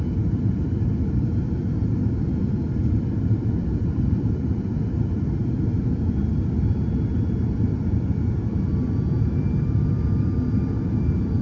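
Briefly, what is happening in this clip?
Steady low rumble of engine and airflow noise inside the cabin of an Airbus A330-300 airliner in flight.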